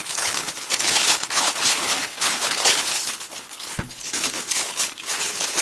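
Paper wrapping crinkling and rustling continuously as items are unwrapped and pulled out of a parcel, with a light knock about three and a half seconds in.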